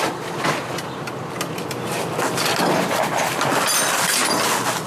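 Items being rummaged through in a dumpster: a couple of short knocks, then from about halfway in a longer spell of rustling and clattering.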